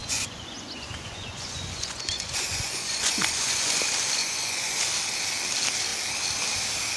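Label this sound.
spray can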